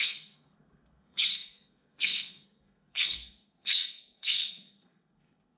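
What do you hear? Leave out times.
Green-cheeked conure screaming.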